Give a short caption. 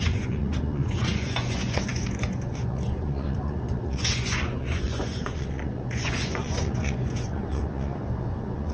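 Pages of a paperback photobook being turned by hand.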